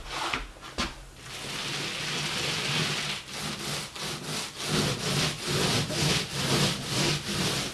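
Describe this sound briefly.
Paint roller on an extension pole rolling paint onto drywall: a wet swishing rub in repeated strokes, broken by short pauses as the roller is moved to a new spot.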